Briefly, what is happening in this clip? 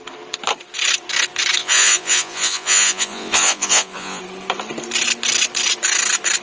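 Hand sanding tool rubbed back and forth against a plastic model-kit part, smoothing down trimmed flashing.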